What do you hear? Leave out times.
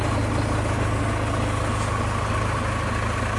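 A heavy engine idling: a steady, unbroken low drone.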